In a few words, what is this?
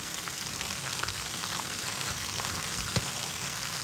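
wind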